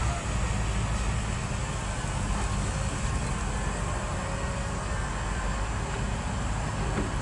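Diesel engine of a Hyundai crawler excavator running steadily under load as it digs and swings a bucket of gravel, a low, even rumble.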